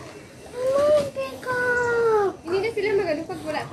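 Peacock (Indian peafowl) calling: one long wailing call about a second in, lasting about a second and a half and dropping slightly at the end.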